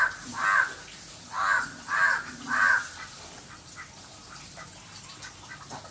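A crow cawing: two harsh caws, a short pause, then three more in quick succession.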